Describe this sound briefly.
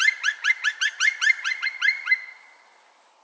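Black woodpecker calling.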